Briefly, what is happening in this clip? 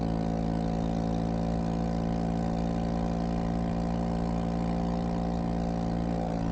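Amiga Jax 150cc scooter engine running under way, a steady drone whose pitch slowly creeps upward.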